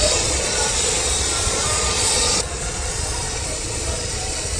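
Powder coating gun spraying powder with a steady hiss of compressed air. The hiss drops sharply in level between two bursts, about two seconds in, and carries on more softly.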